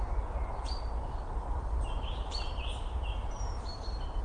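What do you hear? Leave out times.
Forest ambience: a steady low rumble and hiss with many short bird calls and chirps scattered throughout.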